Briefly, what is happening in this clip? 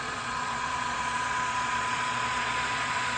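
Swiitol 18 W diode laser engraver running a job.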